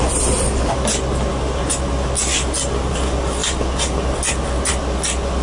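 Close-miked mouth sounds of a person chewing saucy chicken: a run of sharp, wet clicks and smacks at an uneven pace, over a steady low hum.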